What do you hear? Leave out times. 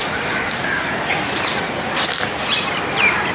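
Birds chirping and calling in short, overlapping bursts over a steady background of outdoor noise.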